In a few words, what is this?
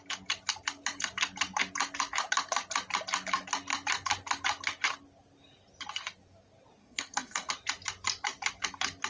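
fork whisking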